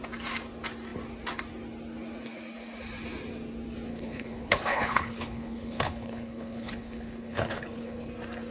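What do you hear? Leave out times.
Dry pet kibble rattling and clattering in a plastic container as a hand scoops and stirs it, in irregular bursts of sharp clicks. A steady low hum runs underneath.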